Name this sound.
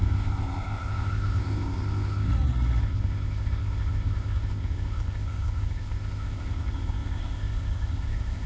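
diesel compressor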